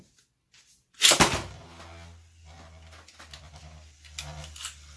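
A Metal Fight Beyblade, a Rapidity copy of Hades Kerbecs, launched from a light rip launcher into a plastic stadium: a short click, then about a second and a half in a loud sharp rip and clatter as the top is launched and lands, followed by a steady low whir as it spins in the centre of the stadium.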